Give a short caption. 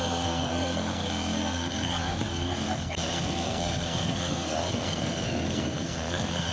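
The 5 HP engine of a small walk-behind power tiller running steadily at high throttle while its six rotary tilling blades churn through weeds, its note wavering a little.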